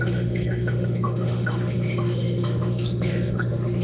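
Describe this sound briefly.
Aquarium pump humming steadily, with faint water drips and small plinks now and then.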